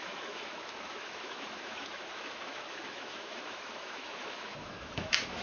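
Steady rush of a flowing stream, with a sharp click near the end.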